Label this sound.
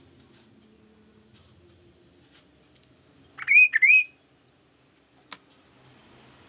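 songbird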